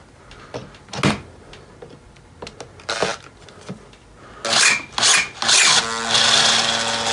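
Click about a second in, then a brushed Makita XPH10 18V cordless drill in drill mode, pulsed three times and then run steadily. It is driving a screw into a cinder block under heavy load, the motor's whine mixed with a rasping of the screw cutting into the block.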